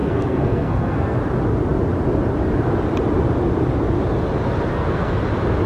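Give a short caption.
Airbus A330-200's twin turbofan engines at takeoff thrust during the takeoff roll: a steady, deep rushing rumble.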